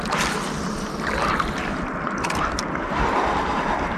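Water sloshing and lapping against a float tube as it moves on a river, with a few faint ticks about two and a half seconds in.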